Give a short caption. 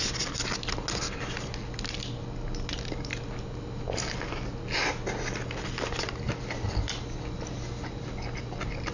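A person chewing a mouthful of burger close to the microphone: soft, wet mouth clicks and small crunches scattered through.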